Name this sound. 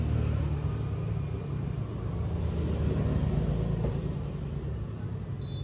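traffic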